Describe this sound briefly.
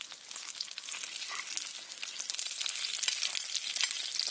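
Food frying in a pan.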